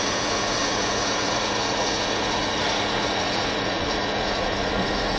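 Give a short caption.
DC TIG welding arc on a longitudinal seam welder, running in non-pulse mode. It gives a steady, even hiss over a constant electrical hum, with no pulsing rhythm.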